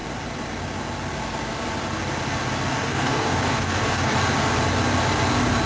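NJ Transit passenger train passing at close range: Comet coaches rolling by while the diesel engine of GP40PH-2B locomotive 4213 draws near. The engine drone grows louder and levels off about halfway in.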